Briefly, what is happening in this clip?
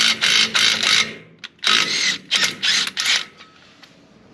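Impact wrench running a lug nut down a new ARP wheel stud to draw the stud into the hub.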